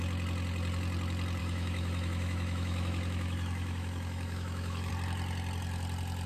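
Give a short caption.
Small skid steer's Kubota V1100 four-cylinder diesel engine running steadily.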